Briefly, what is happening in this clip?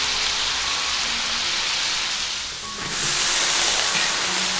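Food stir-frying in a hot pan: a steady sizzle with a spatula scraping and clacking against the pan in repeated sharp strikes.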